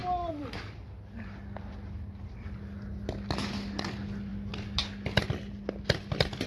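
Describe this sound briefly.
Paintball markers firing during a game: sharp, irregular pops, some single and some in quick strings, scattered through the whole stretch.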